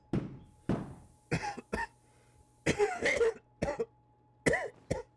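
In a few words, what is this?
carpet beater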